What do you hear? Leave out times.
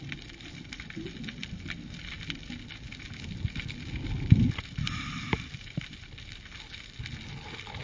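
Underwater sound from a GoPro in its housing.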